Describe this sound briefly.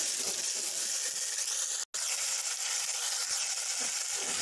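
Chopped onions and garlic sizzling in hot mustard oil in an aluminium pot, stirred with a steel ladle that scrapes and clinks against the metal now and then.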